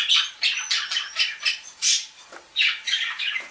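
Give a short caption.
Budgerigars and a canary calling in a cage: a busy stream of short, rapid calls in bursts.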